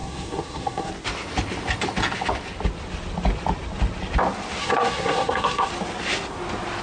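Peeled garlic cloves being wiped dry and moved about by hand on paper towel in a tray: scattered light clicks and knocks of cloves against each other and the tray, the loudest about four and a half seconds in.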